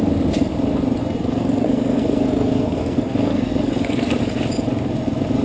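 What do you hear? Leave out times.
Dual-sport motorcycle engine running and pulling the bike along a rocky riverbed, heard close from the bike's own camera.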